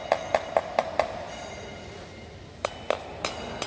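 A thin rod tapping on ceramic floor tiles in two quick runs of about four or five taps a second, with a pause between them. Each tap gives a hollow, drummy knock, the sign of air voids under tiles whose mortar bed was not laid fully.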